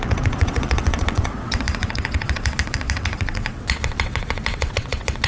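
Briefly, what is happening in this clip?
Custom gasket-mount mechanical keyboard (ai03 Polaris, POM half plate) with lubed and filmed Gateron Black Ink linear switches and GMK keycaps, typed on in a steady run of keystrokes.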